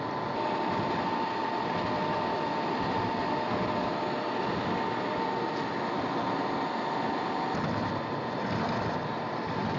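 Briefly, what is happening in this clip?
Milling machine cutting the spiral teeth of a metal bevel gear, running continuously with a steady whine over a dense machining noise.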